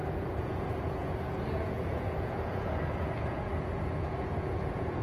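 Steady low rumble of railway station hall ambience, with a faint constant hum and no distinct events.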